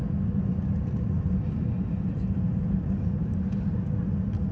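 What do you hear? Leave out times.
Steady cabin noise of an Airbus A380 in flight: a low, even rumble of engines and rushing air, with a faint steady hum above it.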